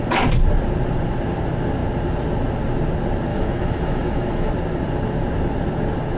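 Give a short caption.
A door being shut.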